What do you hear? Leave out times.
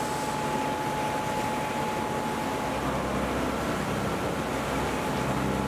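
CNC vertical milling machine cutting a billet aluminium turntable chassis plate with an end mill under flood coolant: a steady spindle and cutting whine over the hiss of the coolant spray.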